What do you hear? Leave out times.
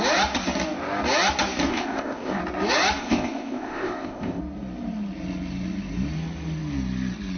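Lamborghini Aventador LP700-4's 6.5-litre V12 through an Armytrix header-back valvetronic exhaust, revved in a series of quick throttle blips while stationary, dropping back between them to a steady idle.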